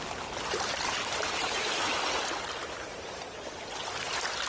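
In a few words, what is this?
ocean waves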